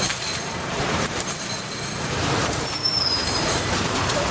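Street ambience: traffic noise running steadily around a herd of elephants crossing the road, with a brief high-pitched tone a little after three seconds in.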